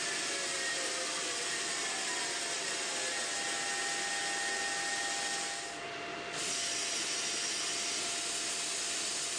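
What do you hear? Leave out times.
Hardinge GX 600 vertical machining centre running through an automatic tool change. A steady machine hiss and hum runs throughout, with motor whines falling in pitch early on and rising again later.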